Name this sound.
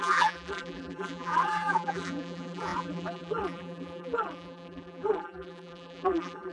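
woman's voice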